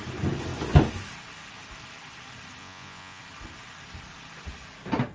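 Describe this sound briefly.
Vegetables sizzling steadily in a cast iron skillet.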